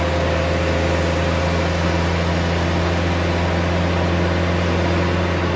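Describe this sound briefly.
Toyota Corolla AE86's four-cylinder engine and tyre noise heard from inside the cabin while cruising at highway speed: a steady drone whose pitch drifts slightly with speed.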